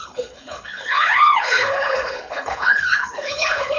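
Children's voices calling out during a game, with one high rising-and-falling call about one and a half seconds in.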